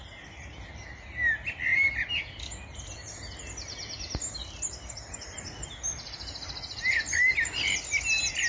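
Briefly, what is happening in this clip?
Songbirds singing.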